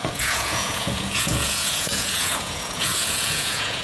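A ladle stirring chunks of brinjal and curd in an earthenware cooking pot: about three wet, scraping strokes, with one sharp knock of the ladle against the pot about two seconds in.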